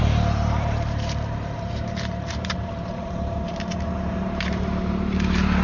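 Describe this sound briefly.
Road traffic passing close by on a highway: four vehicles in turn swell and fade, with scattered small clicks between them.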